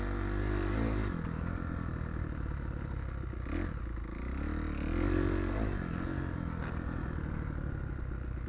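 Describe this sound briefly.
Kawasaki KX250F motocross bike's four-stroke single-cylinder engine, heard from on the bike while it is ridden over a dirt track, revving up and dropping back several times as the throttle is worked through the run.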